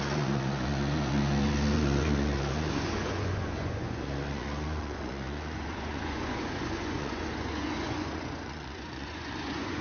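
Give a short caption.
Street traffic.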